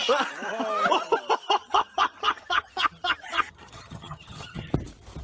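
A woman laughing and squealing in a quick run of high-pitched pulses, about six a second, that cuts off abruptly about three and a half seconds in. Then comes a low rumble of wind on the microphone with a sharp thud about five seconds in.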